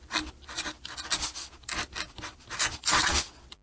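Fountain pen nib scratching across paper, writing a cursive signature: a faint run of short, uneven strokes, the longest and loudest about three seconds in, stopping shortly before the end.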